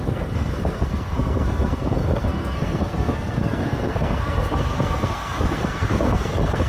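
Gusty wind buffeting the microphone in a low, uneven rumble, with highway traffic passing and a truck going by near the end.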